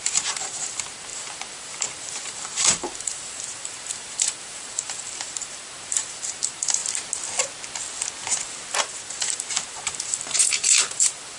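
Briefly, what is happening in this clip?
Irregular clicks, taps and short rustles of a Dell XPS M1530's replacement LCD panel being handled and set into the laptop's display lid.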